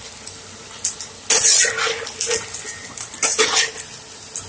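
A metal cooking utensil scraping and knocking against a nonstick kadai while turning soya bean kababs in deep-frying oil. There are several short clatters, the loudest about one and a half seconds in.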